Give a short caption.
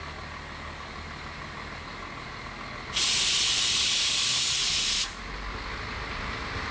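Diesel railcars at a station.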